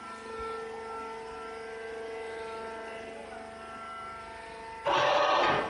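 Steady machine hum of several held tones from the wood shaving baler's machinery, with a loud rushing burst lasting under a second about five seconds in.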